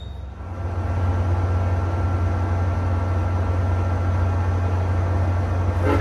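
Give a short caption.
SunRail commuter train's diesel engine running loud and low, its note slowly rising as it works harder.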